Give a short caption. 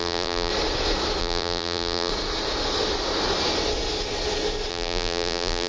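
Steady mechanical drone from de-icing trucks working beside a parked Airbus A321, with a hiss of de-icing fluid being sprayed through the boom nozzles onto the aircraft's tail.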